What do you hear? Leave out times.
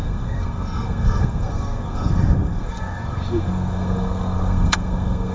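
Dachshund puppies whimpering: many short, high, squeaky whines over a steady low rumble.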